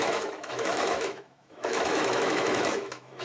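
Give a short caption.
Domestic sewing machine running in two long stitching runs, each with a brief slowdown, sewing a trouser pocket to the top edge at the waist.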